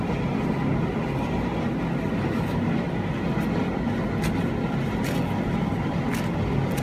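Imasu centrifugal bathroom exhaust fan running steadily: an even, low rushing noise with a faint steady tone on top. A few faint ticks come in the second half.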